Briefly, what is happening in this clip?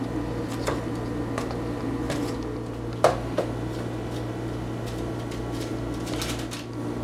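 Light scraping and clicking of a knife spreading Cool Whip over an ice cream sandwich cake on wax paper.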